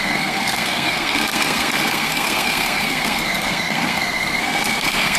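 Food processor motor running steadily under load with a high whine, its blade chopping raw meat into a smooth paste for chả.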